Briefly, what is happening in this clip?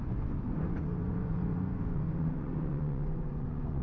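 Straight-piped SRT Jeep Grand Cherokee V8 exhaust, heard from inside the cabin while cruising on the highway. The engine note steps up and down in pitch several times and swells into a few short, louder surges.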